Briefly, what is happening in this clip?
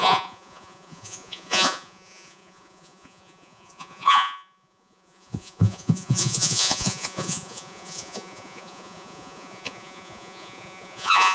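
Small shaggy dog barking: four single, sharp barks, widely spaced, while it waits for the ball in a game of fetch.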